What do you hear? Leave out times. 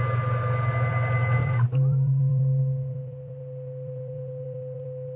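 CNC milling machine's axis drive motors whining steadily with a hum as the head makes a probing move toward the tool setter.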